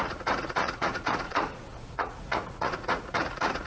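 Rapid, evenly spaced knocks, about three a second, from the RV awning's roller and hardware being worked on.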